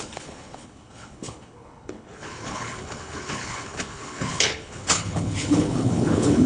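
Keys and a door lock being worked: a string of sharp metallic clicks and rattles, the loudest a little over four seconds in.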